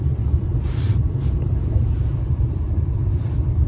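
Steady low rumble of background noise inside a car cabin, with a brief soft rustle about a second in.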